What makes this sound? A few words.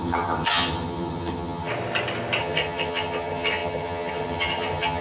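ticking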